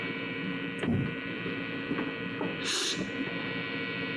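Steady electrical mains hum, with a soft low thump about a second in and a short breathy hiss about three seconds in.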